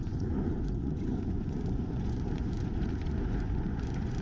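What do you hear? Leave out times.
Heavy wind buffeting on the GoPro Hero 5's built-in microphone during a mountain-bike descent: a loud, steady low rumble, mixed with the bike rolling over the dirt trail. This is the wind noise the Hero 5 picks up when mounted on the Karma Grip gimbal.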